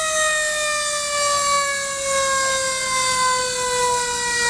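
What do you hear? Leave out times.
Fire apparatus mechanical siren winding up sharply.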